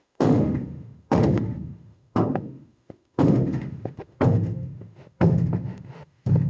Vent Crawling
A simulation of the noise someone might make crawling through a vent.
-ME Studios
Action, Clang, Crawl, Metal, Steps, Vent